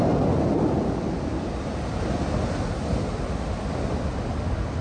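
Bellagio fountain's tall water columns crashing back down into the lake after the jets shut off. The splashing rush fades over the first couple of seconds, then settles into a steady low wash of water.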